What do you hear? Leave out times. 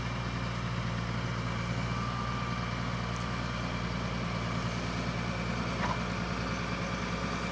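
Modern tractor's diesel engine running steadily under load while pulling a reversible mounted plough through stubble.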